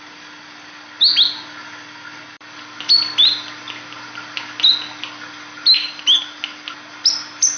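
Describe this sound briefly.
Female brown-throated sunbird (kolibri kelapa) calling.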